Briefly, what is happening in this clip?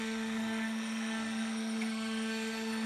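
Homemade CNC engraver running steadily, its spindle carving a block of carving wax with a small engraving bit: a constant motor hum with a higher whine over a steady cutting hiss.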